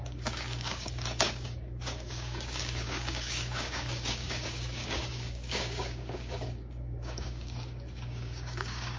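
Plastic wrapping crinkling and tearing as a rolled diamond painting kit is unwrapped, with a run of small clicks and one sharper click about a second in. The paper-backed canvas rustles as it is drawn out and unrolled.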